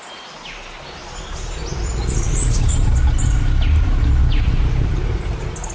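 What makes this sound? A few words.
birds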